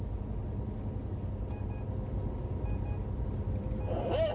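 Steady low rumble of a truck's engine and road noise inside the cab, with a few faint short beeps in quick pairs about two and three seconds in.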